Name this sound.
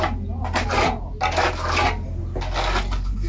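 scraping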